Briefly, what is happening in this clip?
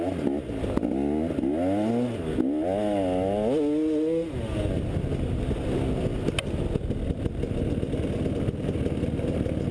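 Enduro dirt bike engine being ridden, revving up and down over and over as the throttle opens and closes. A few sharp knocks and clatter cut through it.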